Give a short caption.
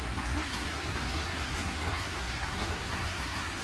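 Heavy rain pouring steadily onto a street and roofs, with scattered close drop ticks and a steady low rumble underneath.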